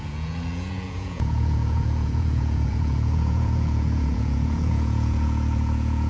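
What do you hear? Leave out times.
Can-Am Maverick R side-by-side's engine running at low revs, its pitch rising and falling several times as the throttle is blipped.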